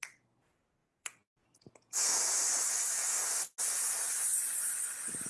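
Two finger snaps about a second apart, counting beats, then a loud, forceful hiss of breath blown out hard through clenched teeth, with a brief break about three and a half seconds in before the hiss goes on and slowly tails off: a breathing exercise emptying the lungs as fast as possible.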